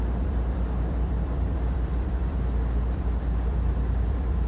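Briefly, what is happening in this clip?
Semi-truck cab noise at highway speed: a steady engine drone under road noise.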